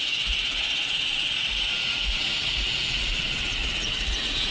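Leonardo AW139 twin-turboshaft helicopter running at power, a steady loud rushing noise from its engines and rotor heard from a camera on the outside of the fuselage, with irregular low thumps of wind buffeting the microphone.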